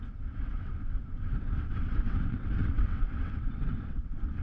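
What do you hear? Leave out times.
Strong wind buffeting the microphone.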